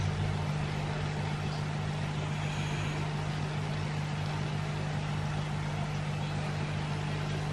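Steady low hum with a faint even hiss above it: background room tone.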